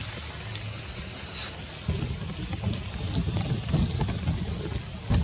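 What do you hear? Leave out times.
Wind buffeting the microphone, a low rumble that rises and falls, over a steady hiss of rain in the trees with scattered small drip ticks.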